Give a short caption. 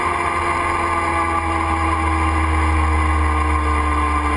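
Motorcycle engine running while the bike is ridden, heard from on the bike. Its note drifts slowly down and back up with road speed.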